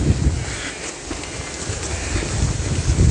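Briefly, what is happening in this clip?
Wind buffeting the microphone.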